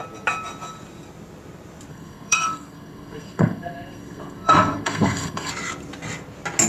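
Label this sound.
cooking pot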